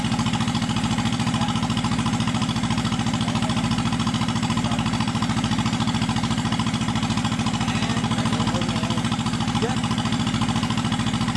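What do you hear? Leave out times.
Engine of a WD102 Pro tracked rice combine harvester running steadily at a constant speed while the machine stands still, a dense, even mechanical drone with a fast regular beat.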